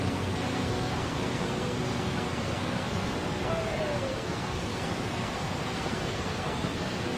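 Waterfall pouring over rock ledges into a pool: a steady, loud rush of falling water.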